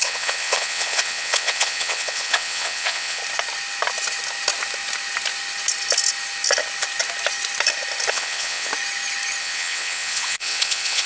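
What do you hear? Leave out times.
Scattered knocks, clicks and scrapes of wooden crib panels being handled and fitted together during assembly.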